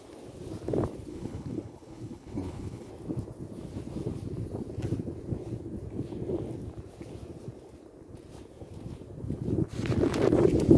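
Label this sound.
wind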